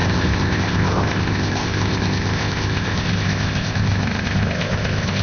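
Farm tractor's diesel engine running steadily as it works a muddy rice paddy, heard from the operator's seat.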